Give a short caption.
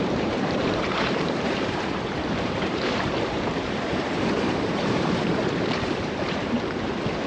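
Waves washing against the rocks of a breakwall, with wind buffeting the microphone.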